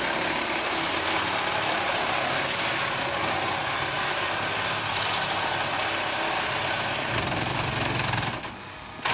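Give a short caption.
Engine-driven powered rescue equipment running.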